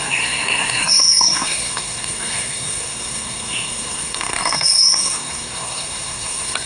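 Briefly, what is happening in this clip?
Oriental magpie-robin calling.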